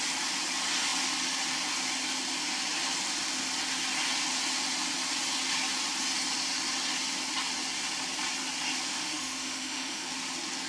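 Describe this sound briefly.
Sliced shiitake mushrooms sizzling steadily in an oiled frying pan as they are stirred.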